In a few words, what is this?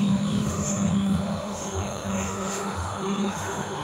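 animal call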